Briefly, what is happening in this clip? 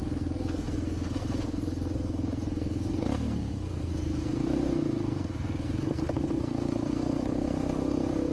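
Honda CRF250X dirt bike's single-cylinder four-stroke engine running at steady revs as the bike is ridden along a dirt trail.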